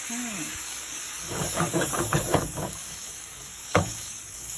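Diced potatoes sizzling steadily as they fry in melted butter in a frying pan, with a single sharp knock about four seconds in.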